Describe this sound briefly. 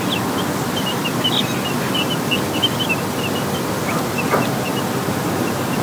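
Baby chicks and turkey poults peeping: a scatter of many short, high peeps throughout, faint over a steady low hiss.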